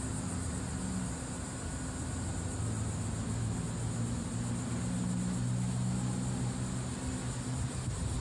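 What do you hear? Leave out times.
Insects chirping in a steady, high-pitched, fast-pulsing chorus, over a low hum.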